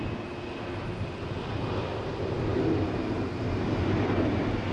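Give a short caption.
Airbus A340-300 airliner climbing out after takeoff.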